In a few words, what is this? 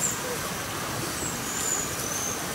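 animal call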